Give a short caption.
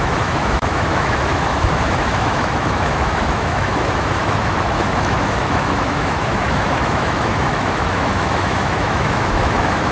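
River water running over a shallow, rocky riffle: a steady rush of water.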